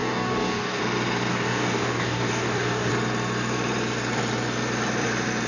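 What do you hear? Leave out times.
TYM T264 compact tractor's diesel engine running steadily under load, driving a 5-foot PTO rotary tiller through wet, root-filled soil. It is a heavy load for a 24.8 horsepower tractor with about 20 horsepower at the PTO.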